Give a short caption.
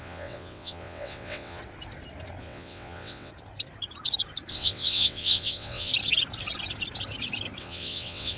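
Broom sweeping over brick paving.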